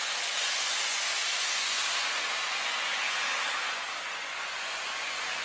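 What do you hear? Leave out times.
Steady, loud hiss of steam escaping from Southern Railway Battle of Britain class Bulleid pacific steam locomotive 34067 Tangmere while it stands at the platform. There is no exhaust beat.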